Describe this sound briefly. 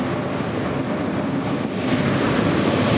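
SNCF TGV high-speed train moving along a station platform.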